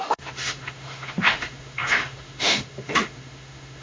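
About five short, soft breathy noises, like a person breathing or sniffing, spread over a few seconds, over a steady low hum. The background changes abruptly a moment in.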